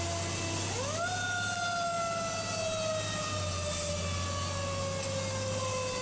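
Fire engine's mechanical siren winding down, spun up quickly about half a second in and then coasting slowly down in pitch over several seconds, over the steady low drone of the truck's engine, heard from inside the cab.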